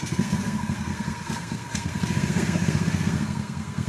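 Small Cub-type single-cylinder four-stroke engine of a home-built BMX-framed motorbike running at idle, growing a little louder for about a second past the middle.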